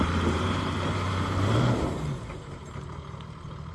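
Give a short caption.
Toyota 80 Series LandCruiser engine working under load on a steep rocky climb.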